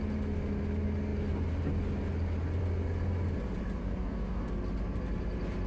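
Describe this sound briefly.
Volvo B7TL double-decker bus under way, heard from inside the cabin: its seven-litre six-cylinder diesel and driveline run with a heavy rumble and a loud hoover-like whine.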